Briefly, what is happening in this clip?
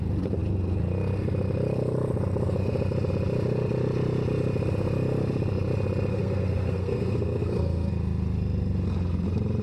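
1978 Yamaha TT500's single-cylinder four-stroke engine running hard in a dirt flat-track race, heard from on board the bike, its pitch rising and falling as the rider works the throttle through the turns.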